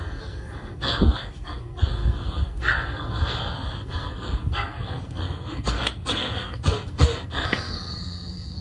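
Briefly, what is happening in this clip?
Rustling and handling noise as a person walks in socks on concrete, holding the phone, with breathing close to the microphone: irregular soft hissy puffs and scattered small clicks.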